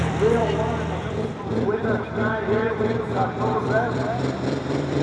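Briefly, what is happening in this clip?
Turbocharged diesel pickup truck engine at full throttle pulling a weight sled: it builds.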